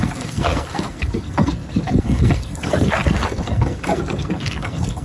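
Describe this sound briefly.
Water splashing and sloshing in irregular strokes, with wind buffeting the microphone.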